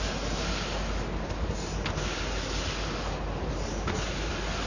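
Long-handled flat applicator swishing across a freshly coated solid lim-wood slab, spreading the wet finish in repeated strokes. The swishing pauses briefly about every two seconds as each stroke turns.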